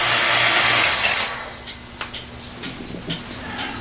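Air hissing in a vacuum degassing set-up (vacuum pump and chamber), growing louder for about a second and a half and then dying away quickly. A single sharp click follows a little later.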